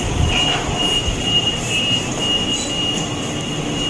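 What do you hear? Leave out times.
Steady hum of claw-machine arcade ambience.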